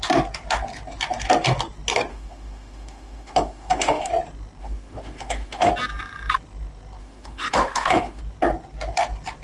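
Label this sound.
knitting needles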